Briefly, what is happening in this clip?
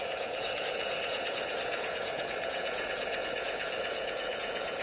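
Model Dolbeer steam donkey's small steam engine running steadily as it winches a log in on its line.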